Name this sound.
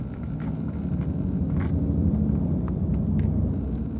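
rumble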